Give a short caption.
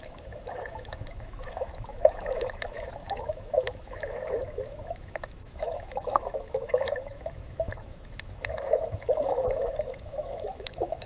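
Muffled underwater sound picked up by a submerged camera while snorkelling: an uneven gurgling and rush of moving water.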